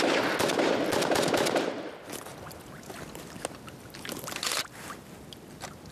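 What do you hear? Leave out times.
Water running and splashing off a Robinson Armament XCR rifle as it comes out of the pond.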